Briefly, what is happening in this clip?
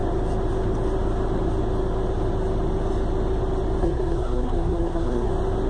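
Peugeot 206 engine idling steadily, heard from inside the cabin, its revs not rising while the accelerator pedal is pressed down: the hot-engine fault in which the throttle gives no response.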